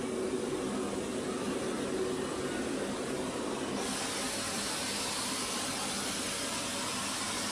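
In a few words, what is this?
vacuum cleaner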